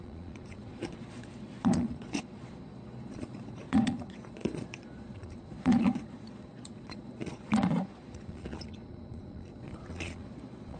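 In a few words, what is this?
workbench handling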